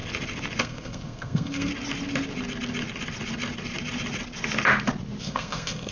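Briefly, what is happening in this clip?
Chisel pushed by hand and wiggled side to side in a wooden apron's curved edge, taking small shearing cuts: faint scraping of the steel in the wood.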